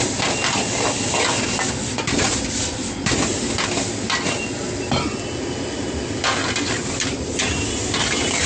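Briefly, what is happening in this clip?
Metal spatula clanking and scraping against a wok in quick, irregular strokes as chicken fried rice is stir-fried, with the rice sizzling steadily underneath.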